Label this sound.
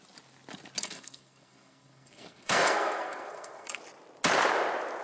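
shotgun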